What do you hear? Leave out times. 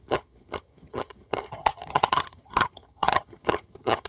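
Chewing of dry chalk.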